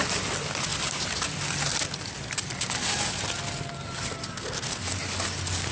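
Dry bamboo stems and leaves rustling and knocking against each other as they are pushed through, with scattered sharp clicks and a louder knock about one and a half seconds in.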